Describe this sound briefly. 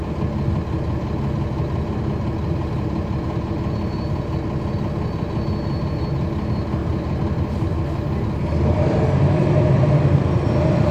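A Cummins ISL9 diesel engine in a NABI transit bus, heard from inside the cabin, running steadily at idle.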